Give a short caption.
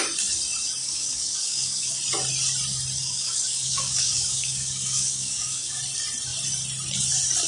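Corn fries deep-frying in hot oil: a steady high sizzle with scattered pops and crackles.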